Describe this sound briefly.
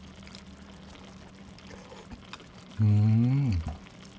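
Close-miked eating sounds: chopsticks clicking, and chewing and slurping of noodles and stew broth, over a low steady hum.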